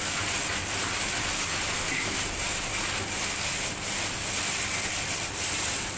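Thin plastic food-prep gloves rustling and crinkling while hands dip breaded potato chicken sticks in beaten egg and press them into breadcrumbs, a steady soft rustle with many small ticks.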